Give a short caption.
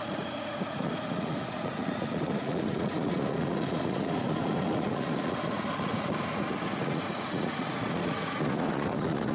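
Cruiser motorcycle engine running on the move, with wind rushing past.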